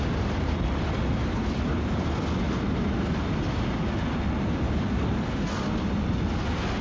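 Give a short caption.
Container train of loaded flat wagons rolling past close by: a steady rush of wheel and rail noise with the clickety-clack of wheels over rail joints.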